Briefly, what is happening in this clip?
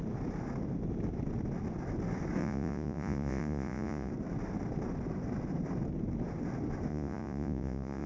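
Steady wind rush over the microphone of a camera mounted on the outside of a moving car, mixed with the car's road and tyre noise.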